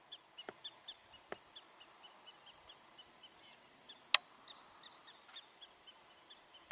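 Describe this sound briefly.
Black-tailed prairie dogs chirping.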